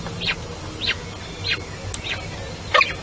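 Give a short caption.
Peregrine falcons at the nest as a chick is fed.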